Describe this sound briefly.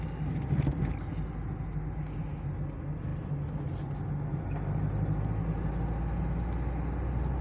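Car engine and road noise heard from inside the cabin while driving slowly through town. There is a steady low rumble, broken by a few sharp knocks or rattles.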